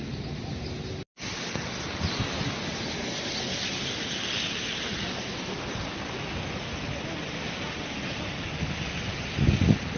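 Steady rushing outdoor noise that cuts out for an instant about a second in, with a brief low thump near the end.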